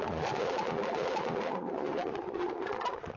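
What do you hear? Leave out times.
Loud, muffled rush of water and bubbles heard underwater, with scattered sharp clicks.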